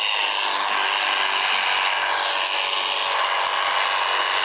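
Cordless battery pressure washer running steadily, its motor and pump humming under the hiss of the water jet spraying onto a car's windshield and hood to rinse off soap.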